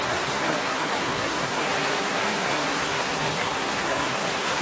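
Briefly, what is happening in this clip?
Mountain creek cascading over granite boulders and down a waterfall: a steady rush of white water.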